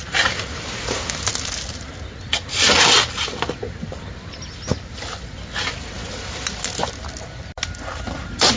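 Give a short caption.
Soil being scraped and pushed across a wire-mesh sieve with a long-handled tool.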